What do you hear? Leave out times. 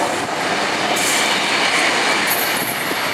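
Engineers' train of loaded ballast wagons rolling past on the track, a steady wheel-on-rail rumble and clatter. Thin high-pitched wheel squeals come and go.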